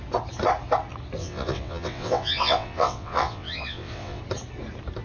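A dog eating dry kibble from a bowl: an irregular run of quick crunches and clicks. Two brief high-pitched chirps come about two and a half and three and a half seconds in.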